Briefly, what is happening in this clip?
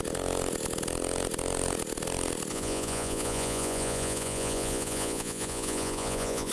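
Small engine of a homemade log winch running steadily under load as it winds in the hauling cable.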